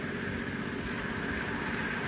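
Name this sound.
bulldozer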